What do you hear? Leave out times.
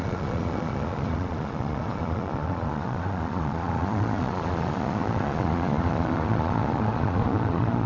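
Steady city road traffic.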